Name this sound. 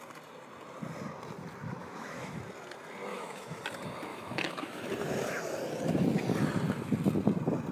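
skateboard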